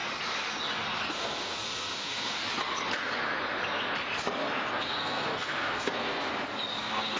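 Assembly-line machinery running: a steady mechanical noise with a faint high whine and a few sharp clicks in the middle.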